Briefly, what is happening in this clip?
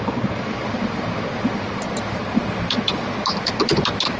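Typing on a computer keyboard.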